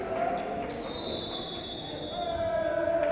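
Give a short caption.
A volleyball bouncing and being hit on a hardwood gym floor, among players' shouts and spectators' voices echoing through a large gym.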